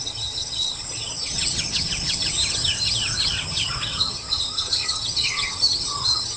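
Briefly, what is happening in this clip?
Common mynas calling: a busy run of quick chirps and whistled notes, over a steady high ringing in the background.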